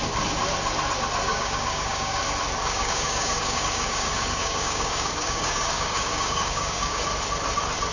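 Restored 1942 Ford truck's engine running steadily.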